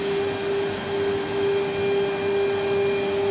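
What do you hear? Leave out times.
Nesting CNC router's HSD spindle running at speed as it cuts a wood panel: a loud, steady whine.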